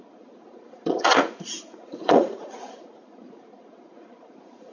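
Clear acrylic grid ruler set down and shifted on chipboard over a hard tabletop: a few sharp clacks about a second in and a loudest single clack a little after two seconds, with short scrapes of the ruler sliding.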